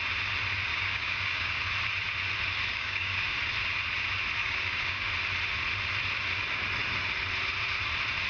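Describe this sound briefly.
Steady wind rush on the microphone over a sport motorcycle's engine, running evenly at freeway cruising speed with no shifts or revving.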